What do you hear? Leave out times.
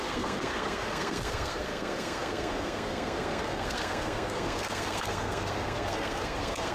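Shallow river current rushing steadily over rocks.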